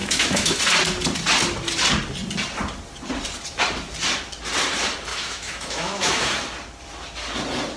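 Scattered knocks and clatter of things being handled and moved about off-camera, with faint voices in the background early on.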